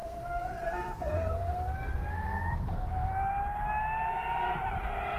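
Lamborghini Aventador SVJ's naturally aspirated V12 through a Gintani F1-style exhaust, accelerating hard through the gears. A high, rising wail drops back at each of three quick upshifts and keeps growing louder as the car approaches.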